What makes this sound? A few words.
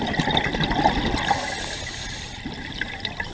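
scuba bubbles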